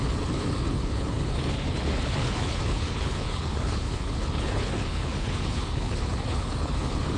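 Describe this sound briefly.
Bass boat's outboard motor picking up speed.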